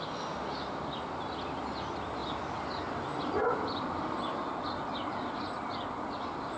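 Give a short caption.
Small birds chirping faintly and repeatedly over a steady outdoor background hiss.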